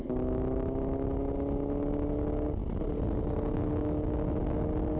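Motorcycle engine running under way, its note climbing slowly for the first few seconds, breaking briefly about three seconds in, then holding steady, over a steady low rumble.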